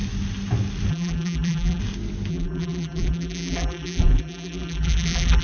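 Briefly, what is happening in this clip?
Two steaks sizzling in a non-stick frying pan on a gas hob, fried dry without oil, over a steady low hum.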